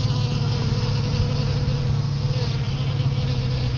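Honeybees buzzing in flight around the hive entrance, a steady, unbroken low hum.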